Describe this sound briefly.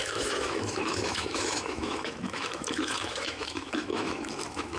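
People biting into and chewing crispy-crusted fried chicken drumsticks close to the microphone: an irregular, dense run of crunches and mouth noises, with many short sharp clicks.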